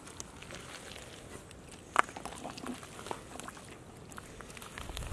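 Hands digging and squelching through wet mud, with scattered small crackles and clicks at an irregular pace. One louder, sharp click comes about two seconds in.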